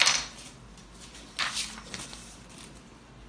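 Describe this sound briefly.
Handling noise of a handheld inkjet printer being brought down onto a sheet of paper and swept across it to print.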